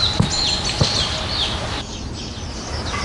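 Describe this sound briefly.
Rural ambience.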